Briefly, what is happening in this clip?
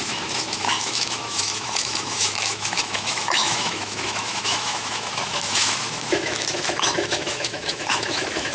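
Small metal hand trowel scraping and digging into crumbly soil, with a gloved hand pushing clods of dirt aside: irregular scratchy scrapes and small clicks of falling earth.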